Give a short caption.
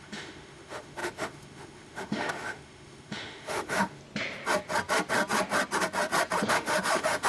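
Hand saw cutting through a log: a few hesitant starting strokes.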